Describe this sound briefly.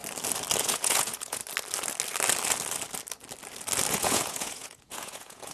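Crinkling and rustling of clear plastic packaging as hands handle and open a bag of small bagged resin diamond-painting drills. The crinkling comes in irregular bursts.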